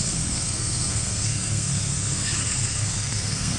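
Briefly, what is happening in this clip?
Outdoor background noise.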